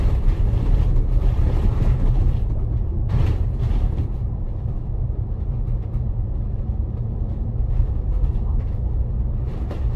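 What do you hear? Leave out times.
A bus running steadily, heard from inside the cabin: a continuous low engine drone with road noise.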